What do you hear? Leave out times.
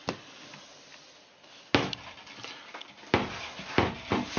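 Footsteps and knocks on a boat cabin's wooden floor, in a small room.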